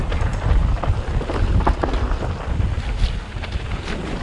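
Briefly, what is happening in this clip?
Mountain bike riding over dirt singletrack: wind buffeting the camera microphone with a steady low rumble, tyres crunching over the trail, and the bike clattering with scattered clicks and knocks as it rolls over roots and stones.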